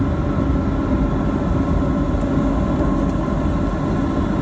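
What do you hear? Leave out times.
Boeing 737 cabin noise on final approach: a steady jet-engine and airflow roar with a few steady engine tones.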